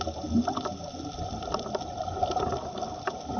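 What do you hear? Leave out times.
Underwater sound through a diving camera's housing.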